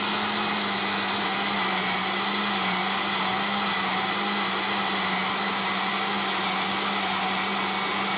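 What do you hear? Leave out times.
Countertop blender running at full speed, blending a thick banana, avocado and milk smoothie.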